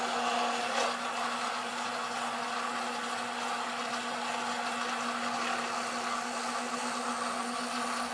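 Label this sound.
power tool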